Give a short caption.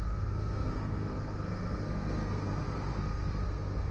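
BMW R1150 GS boxer twin engine running under way.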